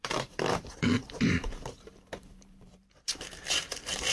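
Perforated cardboard door of an advent calendar being pressed and torn open: a few short scrapes and knocks, then near the end a steady crinkling rustle as the plastic parts bag is drawn out.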